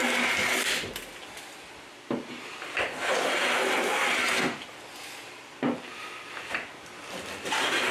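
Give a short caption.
Hand plane cutting along a cherry bed leg, peeling a shaving on each stroke.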